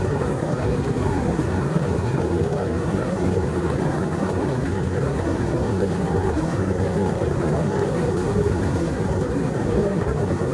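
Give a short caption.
Radial piston engines of a World War II four-engine bomber running steadily at idle while it taxis: a loud, even, deep drone with no change in pitch.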